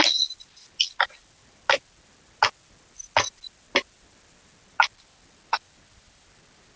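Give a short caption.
Computer mouse clicking: about ten sharp, separate clicks at uneven intervals, over near-silent room tone.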